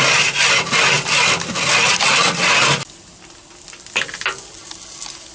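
A wooden board scraped back and forth across the top of a hot steel barrel stove, about two strokes a second for roughly three seconds. Two light knocks follow a second later.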